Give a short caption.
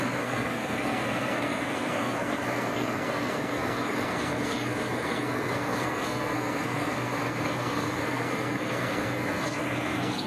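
New Holland combine harvester running steadily as it cuts and threshes ripe rice: a constant engine hum under the broad noise of the header and threshing drum.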